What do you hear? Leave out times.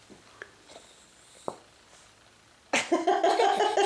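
Baby laughing.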